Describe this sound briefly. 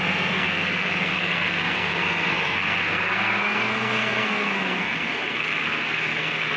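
1966 Farmall 1206's six-cylinder turbo diesel running at a steady idle with a steady high whine alongside.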